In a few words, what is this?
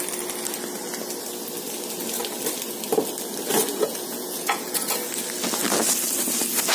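frying food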